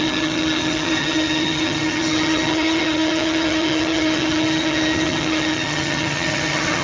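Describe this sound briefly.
Wet/dry shop vacuum running steadily with a steady whine, its hose held in the standing water of a blocked kitchen sink drain to suck the water out.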